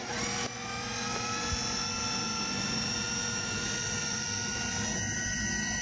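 Food processor motor running steadily with a high whine, churning moist brownie and graham-cracker crumbs mixed with rum into a cheesecake crust.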